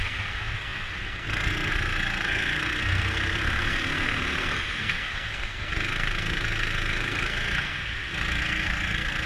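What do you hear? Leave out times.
Go-kart engine running under racing throttle.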